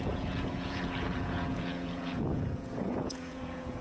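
An engine running steadily: a low hum holding several level tones, with two short noisy swells in the second half.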